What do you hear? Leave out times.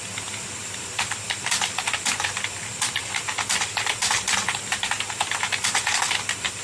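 Typing on a computer keyboard.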